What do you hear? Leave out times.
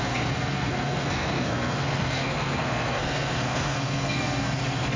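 A Metra commuter train led by an F40PH-type diesel locomotive passes at the same moment as a BNSF double-stack intermodal freight on the next track: a steady low diesel drone under the clatter of wheels over rail joints.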